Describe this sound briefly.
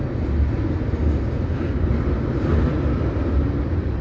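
Freight train of tank cars rolling past close by: a steady rumble of steel wheels on the rails.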